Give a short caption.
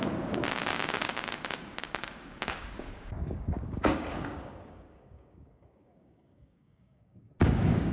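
Aerial firework shells from a 2-inch Sony Multiple Aerial Star Bomb skyshot, a crackling-type shell.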